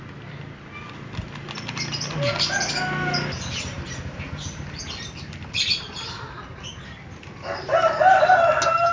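Plastic seasoning sachet shaken and rustled over a plastic bowl of fried meatballs, sprinkling powdered seasoning onto them. Near the end a loud, drawn-out pitched call sounds for a second or two, louder than the rustling.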